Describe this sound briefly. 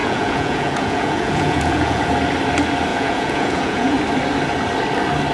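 Chicken pieces deep-frying in a large steel kadai of hot oil over a gas burner, a steady, unbroken sizzle of bubbling oil, with a metal skimmer stirring through it.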